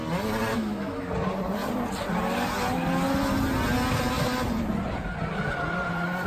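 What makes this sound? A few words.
drift car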